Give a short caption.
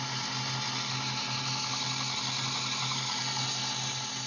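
Belt grinder running with a 220-grit belt while a steel chopper blade is pressed to it to grind the edge: a steady motor hum under a bright grinding hiss.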